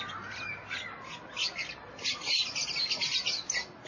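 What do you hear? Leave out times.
Water from a tap running steadily into a bowl in a bathtub.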